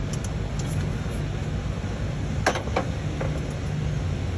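Steady low hum with two sharp metallic clicks a third of a second apart about two and a half seconds in, then a fainter one. The clicks are a hand tool on the mounting bolts of a Detroit Diesel EGR valve actuator as the bolts are loosened.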